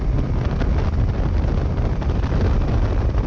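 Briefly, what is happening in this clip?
Steady rush of wind buffeting the action camera's microphone as a KTM 390 Adventure motorcycle rides along at speed, the wind noise masking the engine.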